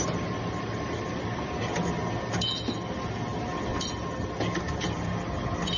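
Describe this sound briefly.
TCM Baler iron chip briquetting press running: a loud, steady mechanical hum with several steady tones from its hydraulic power unit.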